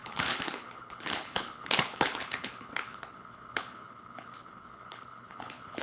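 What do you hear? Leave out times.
Foil-lined plastic snack bag crinkling as it is pulled open and handled.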